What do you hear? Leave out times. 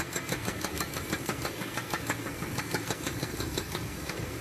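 Hydraulic breaker hammer on a Doosan DX140W wheeled excavator pounding the road surface in a rapid, even series of blows, with the excavator's diesel engine running underneath.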